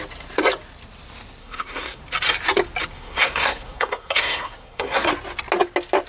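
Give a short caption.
Dry bird's-nest material (grass and twigs) being raked with a screwdriver and pulled out by hand from between the cylinders of an old aircraft engine: irregular crackling, rustling and scraping.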